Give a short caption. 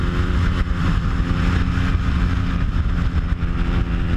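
Bajaj Pulsar 200's single-cylinder four-stroke engine running at high revs under race load, over wind rush. It is a stock motor with only an aftermarket exhaust.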